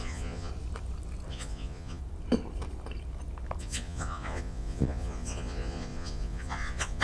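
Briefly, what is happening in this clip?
Close-miked chewing and crisp, crunchy bites of food, pickled vegetables and raw green chili among them, in irregular sharp crunches through the whole stretch. Occasional clicks of a spoon and fork on the plate and bowl, over a low steady hum.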